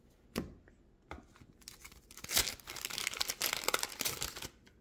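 Wax paper wrapper of a 1987 Donruss baseball card pack being torn open and crinkled by hand, with a single sharp click about half a second in and the crackling loudest in the second half.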